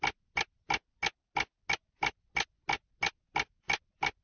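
Steady, evenly spaced ticking, about three sharp ticks a second.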